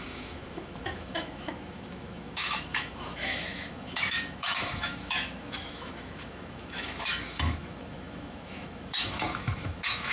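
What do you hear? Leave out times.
Metal six-cup muffin tin clanking and rattling on carpet in irregular bursts as a dog noses and paws at it, knocking the tennis balls in its cups about to get at treats hidden beneath them.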